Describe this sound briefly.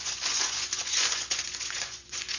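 Plastic crinkling and rustling in irregular bursts as small clear bags of diamond painting drills are handled and shifted about on a plastic-covered canvas.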